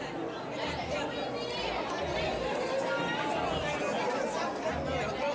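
Several people talking over one another in a large room: unclear crowd chatter.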